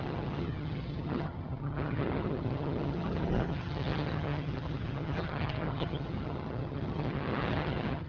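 Wind buffeting the camera microphone of a skydiver descending under an open parachute canopy: a loud rushing that swells and eases in irregular gusts.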